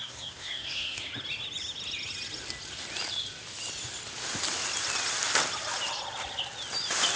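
Small birds chirping in a dawn chorus, with footsteps swishing through tall grass that grow louder about halfway through.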